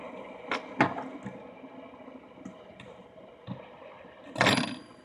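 Fidget spinners being set down and stacked on a wooden table: two sharp clicks about a second in, then a louder clatter with a short ring about four and a half seconds in as the spinners knock together.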